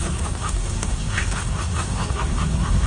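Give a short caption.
Dutch rabbit chewing a head of broccoli: a fast, faint run of crisp crunching clicks from its teeth, with a steady low hum underneath.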